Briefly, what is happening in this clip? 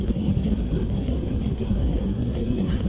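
Cabin noise of a Boeing 737-200 in flight: the steady low drone of its Pratt & Whitney JT8D turbofan engines and the rush of air past the fuselage, with a thin steady whine above it.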